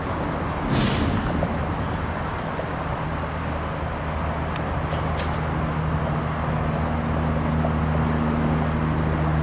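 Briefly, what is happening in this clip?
Rail-yard noise: a diesel engine running steadily under a broad rumble, with a few sharp metallic clanks.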